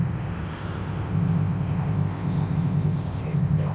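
Outboard-powered boat running slowly into the channel: a steady low engine drone with a faint hiss of noise over it.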